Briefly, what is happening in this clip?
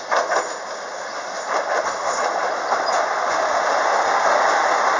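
A JR West 285 series "Sunrise Express" electric multiple unit approaching and running past along the platform.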